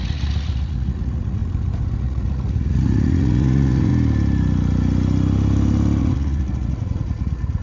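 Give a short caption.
1968 Norton Commando's 750 cc parallel-twin engine running.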